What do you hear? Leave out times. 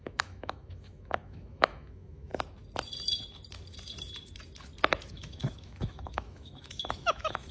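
Silicone pop-it fidget toy bubbles popping under a young monkey's fingers.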